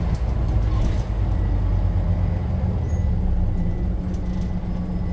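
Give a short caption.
Scania N94 double-decker bus's diesel engine heard from the upper deck while under way.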